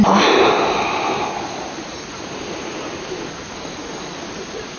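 Insects chirring steadily at a high pitch, an unbroken outdoor insect chorus.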